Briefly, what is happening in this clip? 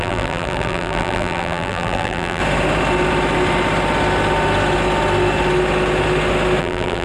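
John Deere compact tractor engine running steadily while pulling hay equipment through the field.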